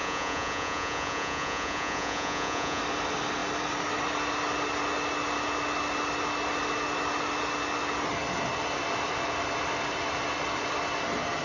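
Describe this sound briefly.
Handheld hair dryer blowing steadily, a rush of air with a steady whine through it.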